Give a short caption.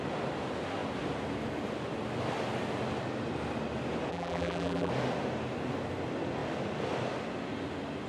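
Freight train of autorack cars rolling past, a steady noise of steel wheels on the rails.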